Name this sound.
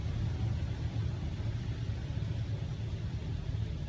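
car wash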